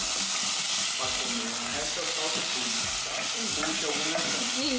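Pufferfish pieces and onion sizzling in oil in a saucepan as they brown, with a cooking spoon stirring and scraping them across the pan bottom in repeated strokes over the steady sizzle.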